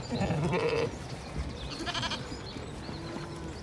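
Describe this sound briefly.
Zwartbles sheep bleating: three wavering bleats.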